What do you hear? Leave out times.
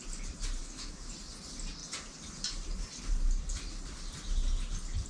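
Marker pen drawing short tally strokes on paper, an irregular run of quick, soft ticks and scratches.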